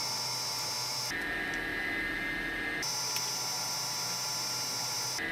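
Steady electrical hum and hiss with no distinct events; its tone changes abruptly three times, about one and a half, three and five and a half seconds in.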